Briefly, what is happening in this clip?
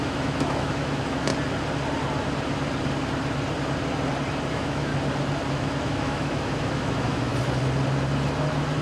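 Engines of emergency vehicles idling beside the stretcher: a steady low hum whose tones shift slightly.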